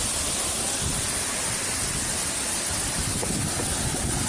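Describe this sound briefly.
Waterfall rushing into a rock pool, a steady noise with no pauses, with a few low thumps now and then.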